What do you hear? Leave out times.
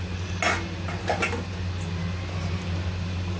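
A wooden spatula scooping a thick paneer, capsicum and onion mixture out of a kadhai into a stainless-steel bowl.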